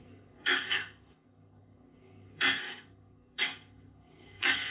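Knife blade chopping down onto a chopping board as blueberries are cut into quarters: four sharp knocks, spaced about a second apart.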